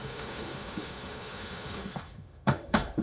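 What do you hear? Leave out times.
Kitchen sink tap running while a fork is rinsed.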